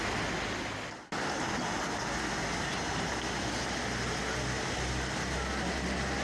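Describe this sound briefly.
Town-street ambience.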